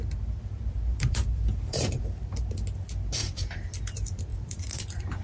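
Small plastic clicks and knocks of craft acrylic paint bottles being picked up and handled, scattered and irregular, the sharpest about two seconds in.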